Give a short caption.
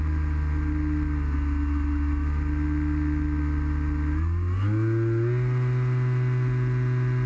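Model airplane's motor and propeller running at a steady pitch, heard close up from a camera mounted on the plane.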